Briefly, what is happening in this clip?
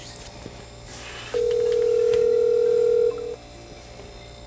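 Telephone ringback tone from a smartphone on an outgoing call.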